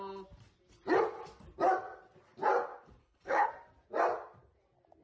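A dog barking: five sharp single barks, evenly spaced about three quarters of a second apart.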